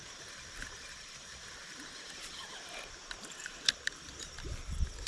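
Handling noise from a spinning reel and rod held in a kayak: a few light clicks about three and a half seconds in and again near the end, and low knocks and rumbles in the last second.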